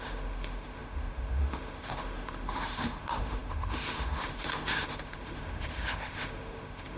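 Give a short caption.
Thin card being handled and folded by hand: scattered small clicks, taps and rubbing of paper on paper and on the desk.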